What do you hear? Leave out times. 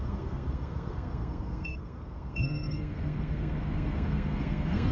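5-inch FPV quadcopter starting up for takeoff.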